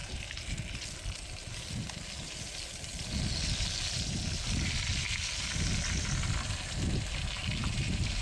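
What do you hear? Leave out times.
Bacon sizzling on a griddle over a Coleman propane camp stove, a steady hiss, with wind gusting irregularly on the microphone.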